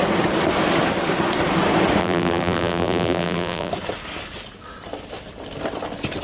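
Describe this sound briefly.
Hands rummaging inside a large cardboard box.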